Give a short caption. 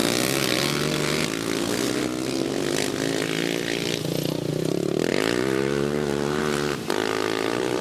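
Several racing lawnmower engines revving up and easing off as the mowers pass one after another, their pitch rising and falling.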